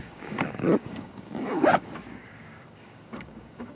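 Two short swishes of fabric and handling noise close to the microphone, about a second apart, then a couple of faint clicks near the end.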